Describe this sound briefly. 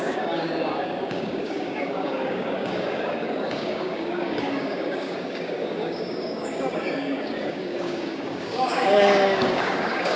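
A basketball bouncing on an indoor court floor during free throws.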